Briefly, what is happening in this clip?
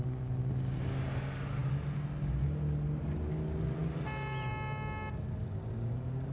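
Off-road 4x4 engines, among them a GAZ-66 truck, revving up and down again and again as they push through deep snow.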